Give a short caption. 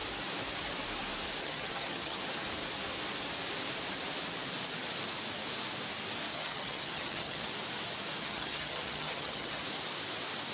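Steady rush of a nearby waterfall, an even wash of falling water.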